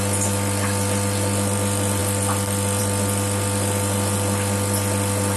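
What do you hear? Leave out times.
A steady low hum with a few fainter, higher steady tones above it, unchanging throughout.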